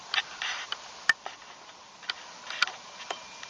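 Scattered light clicks and brief rustles at irregular moments, with one sharper click about a second in, over a steady low hiss.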